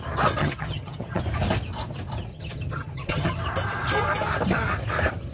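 Backyard chickens clucking, with scattered sharp knocks and clatter.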